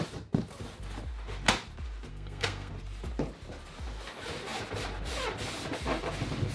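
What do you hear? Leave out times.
Cardboard box flaps and packaging being handled: a continuous rubbing and rustling of cardboard with a few sharp knocks as the box is pulled open and reached into.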